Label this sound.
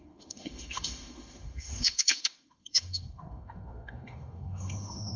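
animal squeak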